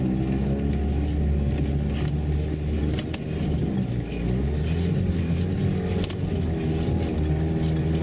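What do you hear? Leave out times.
Toyota Land Cruiser 80-series engine revving hard several times, pitch rising with each rev, as the truck churns through broken shore ice with a rough rushing noise.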